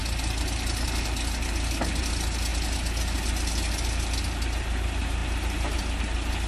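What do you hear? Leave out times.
Heavy diesel engines of construction machinery idling steadily, a low, even rumble with no revving.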